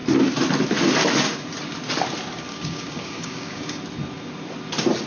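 Rustling and scrabbling as a kitten scrambles through a fabric play tunnel: a long burst in the first second and a half, then two short bursts near the end.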